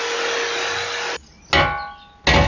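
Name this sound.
wire brush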